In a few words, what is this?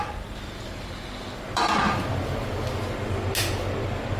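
rice cooker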